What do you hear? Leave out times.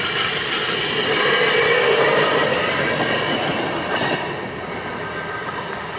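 Rail speeders (small track motorcars) running along the rails, their engines a steady drone.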